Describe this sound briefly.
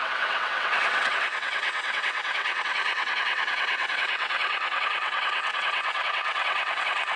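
Die-cast MTH model train led by a Norfolk & Western Class J 611 steam locomotive running on model track: a steady, dense rolling rattle with hiss.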